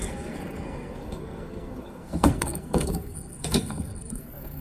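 Three sharp knocks and rattles, about half a second apart, from a waveboard and feet on the deck of a wooden mini-ramp as the rider gets up onto it.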